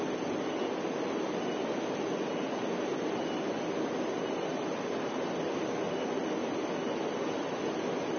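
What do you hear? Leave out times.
Small waterfall plunging into a rock pool: a steady rush of falling water. A steady high-pitched drone of cicadas runs over it.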